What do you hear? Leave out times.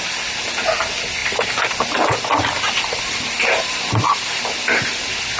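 Sheets of bond paper being handled and folded: scattered crinkles and rustles.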